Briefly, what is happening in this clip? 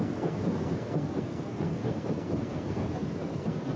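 Paddle steamer departing from a dock.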